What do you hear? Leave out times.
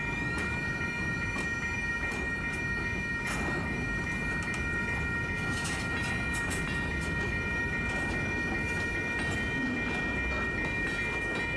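Freight train cars, covered hoppers, rolling through a grade crossing: a steady low rumble with scattered clanks. A set of steady high ringing tones runs throughout, the crossing signal's bell.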